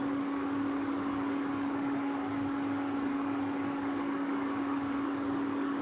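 Induction cooktop running, with a steady hum from its cooling fan and a constant hiss.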